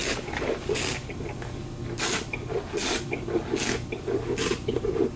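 A wine taster aerating a mouthful of red wine, drawing air through it over the tongue in about seven short, soft hissing slurps.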